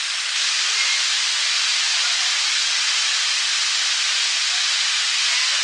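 Fountain jet spraying and splashing steadily into a pond, a continuous even hiss of falling water.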